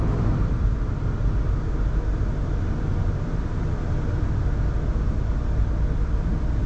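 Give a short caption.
Car wash water spray and foam rushing over a car in a tunnel car wash, heard from inside the cabin as a steady wash of noise over a deep rumble.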